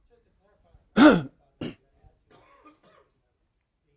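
A man coughing to clear his throat close to a clip-on microphone: one loud cough about a second in, then a shorter, quieter one.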